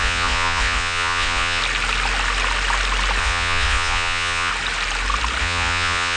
Weißwasser, Germany - Water pump 8
Water needs to be constantly pumped from the ground around the mine area to prevent flooding. Along this road there is a pump every 100 meters or so.